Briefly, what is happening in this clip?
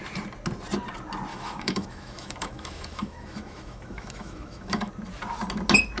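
Small clicks and rattles of a ball-type tripod head being turned and fitted by hand onto a wooden block.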